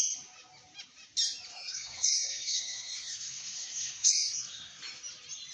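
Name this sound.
zebra finch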